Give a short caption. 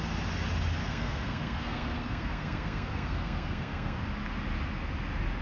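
Steady low rumble of road traffic.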